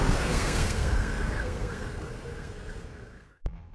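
Rushing wash of ocean surf that fades away over about three seconds, then cuts off suddenly with a click near the end.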